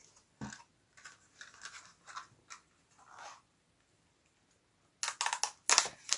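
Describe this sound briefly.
Scattered light clicks, snaps and rustles of a DJI Mini 2 drone's plastic body, propeller holder and propellers being handled while the drone is unpacked and its folding arms are swung out.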